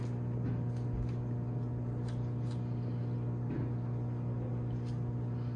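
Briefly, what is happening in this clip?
Steady low hum with a stack of even overtones, with a few faint light clicks and rustles from a white power cord being handled as a knot is tied in it.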